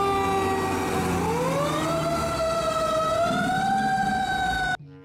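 Fire truck siren wailing with a low engine rumble underneath. The tone slowly falls, rises again about one and a half seconds in, climbs a little more near the end, then cuts off suddenly.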